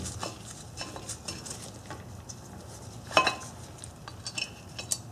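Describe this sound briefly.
Light metallic clicks and clinks of steel bolts being fitted and threaded by hand through a brake rotor into a wheel hub, with stretches of fast light ticking and a few sharper clinks.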